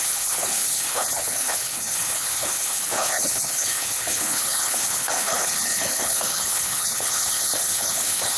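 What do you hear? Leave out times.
Chopped onions sizzling in hot oil in a metal kadhai as they are stirred with a metal spatula, which scrapes and clicks against the pan now and then.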